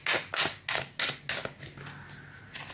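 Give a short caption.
Tarot cards being shuffled by hand.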